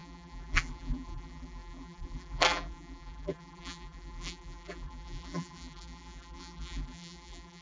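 Light clicks and taps of small parts being handled at a workbench, with one short noisy burst about two and a half seconds in that is the loudest sound.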